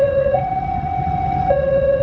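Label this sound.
siren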